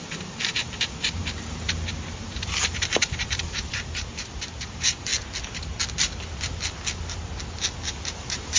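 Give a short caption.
Spatula scraping and tapping on stone paving as a thick stone-cleaner paste is spread, a scatter of small clicks over a low background rumble.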